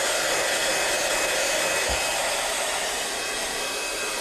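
Handheld craft heat gun blowing a steady stream of hot air, an even rushing hiss with a faint high whine, drying wet acrylic paint on a canvas.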